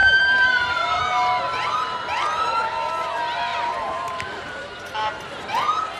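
Police car sirens sounding, several at once: overlapping tones gliding up and down, with short rising sweeps, growing fainter toward the end.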